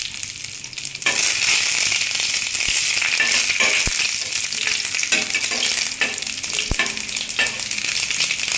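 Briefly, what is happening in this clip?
Curry leaves and dried red chillies sizzling in hot coconut oil with popped mustard seeds in a stainless steel pan, the tempering stage of a thoran, with a metal spoon scraping and clicking against the pan as they are stirred.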